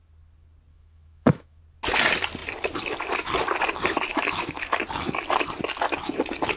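A single sharp click about one and a half seconds in, then from about two seconds a dense, steady crackling sizzle.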